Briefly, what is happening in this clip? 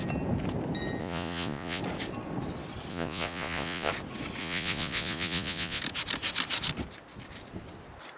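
Sandpaper rubbing over a gel coat patch on a fibreglass boat deck, sanding the repair back down so it can be redone.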